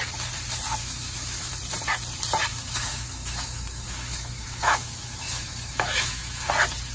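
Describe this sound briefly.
Ground beef sizzling in a nonstick frying pan as a metal spoon stirs it, with irregular scrapes and clicks of the spoon against the pan over a steady sizzle.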